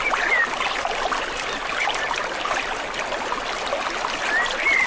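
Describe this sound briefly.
Shallow rocky stream flowing and babbling steadily over stones.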